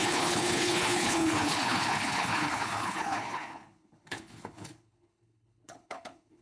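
Electric food processor grinding dried red chili peppers, its motor running steadily, then winding down with a falling pitch about two and a half seconds in as it is switched off. A few clicks and knocks follow as the bowl's lid is handled.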